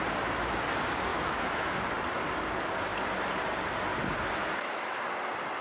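Steady outdoor background noise with a low rumble, which drops away about four and a half seconds in.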